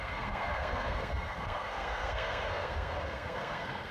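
Boeing C-17 Globemaster III's four turbofan engines rumbling as the jet lands and rolls out on the runway, with a thin steady whine over the rumble.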